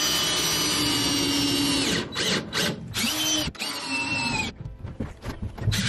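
DeWalt cordless drill driving screws into wooden boards. The motor whines steadily for about two and a half seconds, then runs in several shorter bursts with pauses between them.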